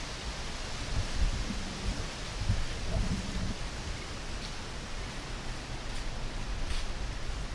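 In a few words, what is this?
wind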